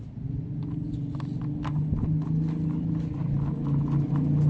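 Light plastic clicks and ticks as a wheel is fitted and screwed onto a plastic toy school bus with a toy screwdriver, over a steady low hum.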